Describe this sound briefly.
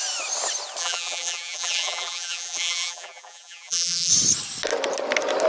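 Hand tools working a wooden log.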